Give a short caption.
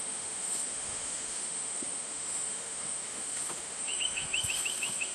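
Steady, high insect drone of outdoor rural ambience.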